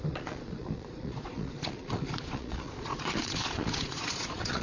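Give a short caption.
Trading-card pack wrapper crinkling as it is handled.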